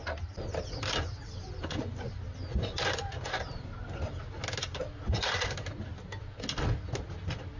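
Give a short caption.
Irregular mechanical clicks, scrapes and knocks of hand work on motorbike parts.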